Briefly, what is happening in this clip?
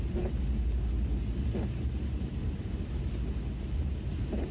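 Steady low rumble of road and engine noise inside a car driving on a wet freeway, with the hiss of tyres on wet pavement.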